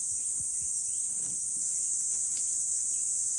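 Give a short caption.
A steady, high-pitched chorus of insects.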